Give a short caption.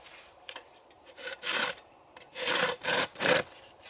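A hand saw cutting through a bamboo pole in quick back-and-forth strokes.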